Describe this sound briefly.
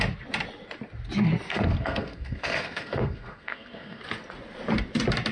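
Footsteps crunching and scraping over fire-damaged rubble and broken timber, with irregular knocks and cracks of debris underfoot.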